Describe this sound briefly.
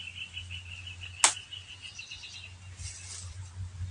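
Dry plant material being handled, with scattered rustles and several sharp snaps.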